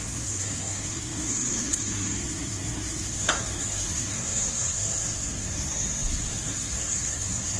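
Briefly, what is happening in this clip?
Gas grill running with its rotisserie spit turning: a low steady hum under a steady high hiss.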